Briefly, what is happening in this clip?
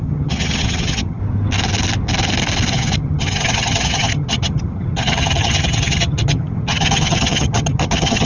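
A nail file rasping back and forth in quick strokes across clear false nail tips, shaping them.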